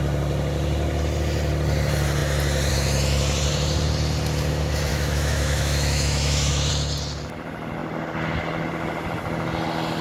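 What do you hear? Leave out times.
Homemade forwarder's engine running steadily and loud as the loaded machine works through mud.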